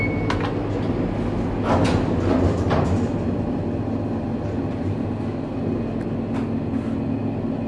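Hitachi elevator car: a short beep and a couple of clicks at the panel, then the car doors sliding shut about two to three seconds in. After that comes the steady hum of the car as it starts down.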